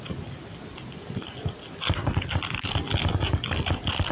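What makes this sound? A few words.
scrubbing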